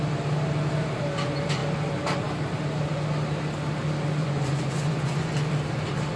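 A steady low mechanical hum, with a few short clicks about one and a half to two and a half seconds in.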